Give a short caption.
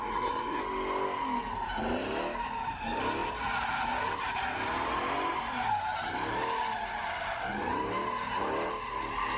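Dodge Ram pickup doing donuts: its tyres squeal steadily against the pavement while the engine revs rise and fall over and over.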